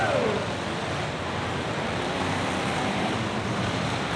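Steady din of a pack of race cars and pickup trucks running around the track, their engines blending into an even rush of noise.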